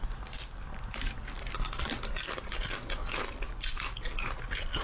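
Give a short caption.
Close-up crunching and cracking of shell-on cooked crustaceans as they are bitten, pulled apart and chewed, with wet mouth and finger sounds; irregular sharp cracks come thick and fast throughout.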